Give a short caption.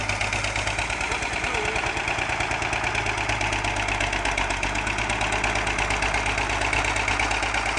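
County 954 four-wheel-drive tractor's diesel engine running as it drives across grass, a fast, steady chugging. Its note rises and falls a few times in the latter part as the revs change.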